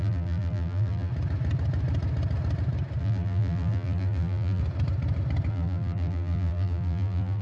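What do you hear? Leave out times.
Harley-Davidson Fat Boy Softail's 1340cc Evolution V-twin engine idling steadily.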